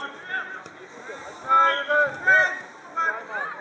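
Children's voices shouting and calling out on a football pitch: several short, high-pitched calls, loudest around the middle, over open-air background noise.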